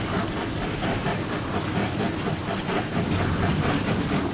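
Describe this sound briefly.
Steam train rolling slowly, its wheels clattering steadily over the rails, under a steady high hiss.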